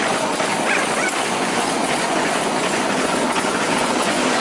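Passenger train coaches rolling past on the track, a steady rushing noise of wheels on the rails.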